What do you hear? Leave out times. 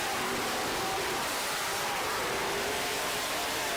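Dirt-track race car engines running at speed around the oval, loud, with the engine note rising and falling.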